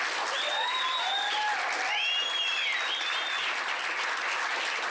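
Comedy club audience applauding after the comedian's closing line, with a few rising-and-falling whoops of cheering in the first three seconds or so.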